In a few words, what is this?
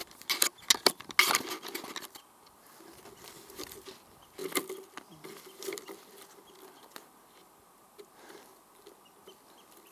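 rustling leaves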